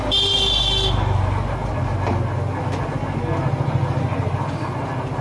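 Street traffic: a vehicle horn honks twice, a short toot and then a longer one of under a second, over the low rumble of an engine going past.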